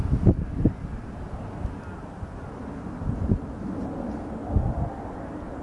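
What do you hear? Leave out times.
Jet noise from Blue Angels F/A-18 Hornets passing overhead in formation.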